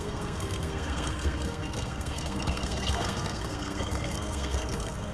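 Liquid pouring steadily from a plastic bottle into a car's windshield washer reservoir through its filler neck.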